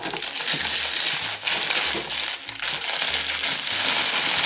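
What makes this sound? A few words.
plastic wrap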